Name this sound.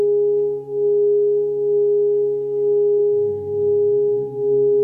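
drone tone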